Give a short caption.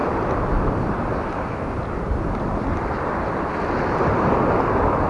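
Steady outdoor rush of wind on the microphone and shallow sea water, with no distinct clicks or rhythm.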